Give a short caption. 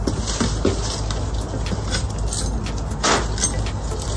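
Clinks and clanks of steel lifting tongs and a hanging chain gripping and handling a hot crucible, over a steady low background noise. There are scattered metallic knocks.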